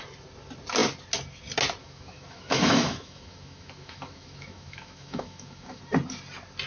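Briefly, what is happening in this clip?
Irregular clicks and knocks from RCA audio-video cables being handled and their plugs pushed into the AV input jacks on the back of a CRT television.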